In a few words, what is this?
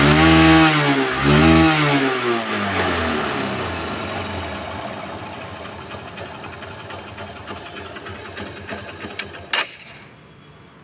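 motorcycle engine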